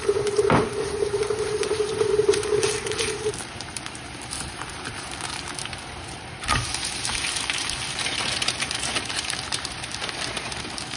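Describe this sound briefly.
Kimchi pancake batter being stirred with a spatula in a glass bowl: soft wet squelching and scattered clicks against the glass.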